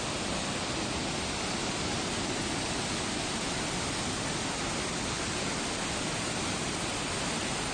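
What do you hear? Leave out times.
Helvetesfallet, a large waterfall, rushing: a loud, steady, unbroken roar of falling white water.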